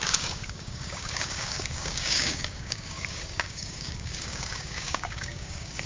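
Hands splashing and scooping through shallow muddy water and wet leaves, with scattered small splashes and crackles.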